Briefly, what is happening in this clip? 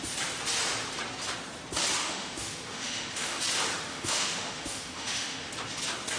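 Automatic wire mesh panel welding machine running its resistance welding cycle.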